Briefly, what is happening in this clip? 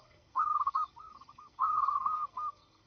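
Zebra doves (local perkutut) cooing: repeated phrases of quick rolling notes, several birds calling back and forth with short pauses between phrases.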